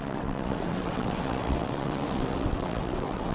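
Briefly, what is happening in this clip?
Sea waves washing and lapping steadily, with wind rumbling on the microphone.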